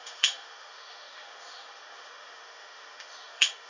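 A disposable lighter struck twice, two sharp clicks about three seconds apart, over a steady faint hiss.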